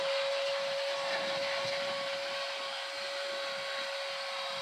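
Vacuum cleaner running steadily with a constant high whine, its hose nozzle being worked over a car's floor carpet.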